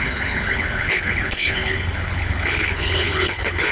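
Steady traffic rumble and street hubbub, with several sharp metallic clinks of stainless steel cups being handled on a steel tray.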